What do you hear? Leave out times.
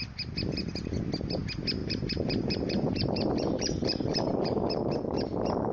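Great spotted woodpecker nestlings begging loudly while being fed at the nest hole.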